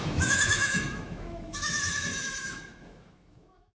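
Goats bleating: two long bleats about a second and a half apart, fading out near the end.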